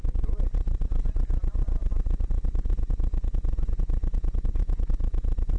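Wind buffeting and jolting rumble on a camera microphone carried on a mountain bike riding a rough dirt trail: a steady low rumble broken by rapid, irregular knocks.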